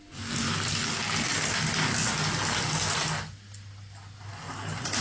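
Bachmann Ivatt 2MT OO gauge model tank locomotive running on track under DC power: its small motor and gears whirr over a low steady hum, louder for the first three seconds and then easing off, with one sharp click near the end. The running shows the drivetrain fault the repairer hears, a problem with the rear bogie, whose wheel is hardly turning.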